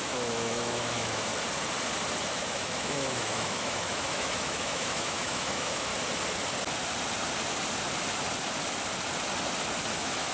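Small forest brook pouring over rocks in a little waterfall, giving a loud, steady rush of splashing water.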